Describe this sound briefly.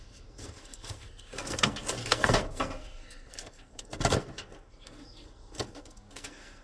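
Irregular metal clinks, knocks and scrapes of tools and engine parts being handled during an engine teardown, over a low steady background noise.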